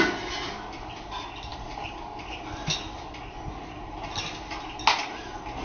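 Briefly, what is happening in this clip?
Several light clicks and clinks of small hard objects being handled, scattered and irregular.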